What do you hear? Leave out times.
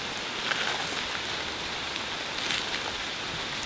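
Steady rain, an even hiss with scattered drop-like ticks throughout.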